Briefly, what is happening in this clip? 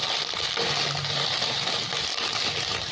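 Clear plastic bags of minifigure parts crinkling and rustling as they are handled, with scattered small clicks.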